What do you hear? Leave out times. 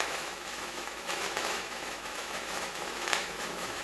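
A handheld sparkler burning with a faint steady fizz and a few sharper crackles at irregular moments.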